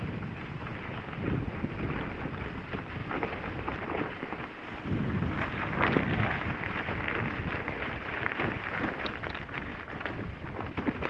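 Dog sled running over snow: a steady rushing and scraping from the runners, with wind buffeting the microphone and irregular small knocks and crackles.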